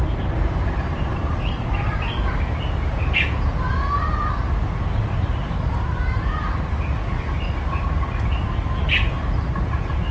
天福村, Hsiao Liouciou Island - Birds singing
In the woods, Birds singing, Sound of the waves, Traffic Sound
Zoom H2n MS+XY